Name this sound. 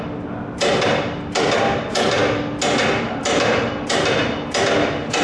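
hammer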